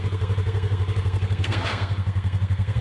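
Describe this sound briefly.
A vehicle engine running with a deep, steady, rapidly pulsing note.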